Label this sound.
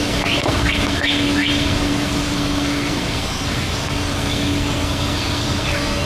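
bird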